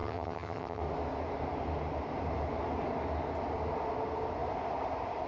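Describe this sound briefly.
Cabin noise inside a CT251 metro train on the move: a steady rumble of wheels on rail and running gear, with a constant hiss-like noise and no sudden events.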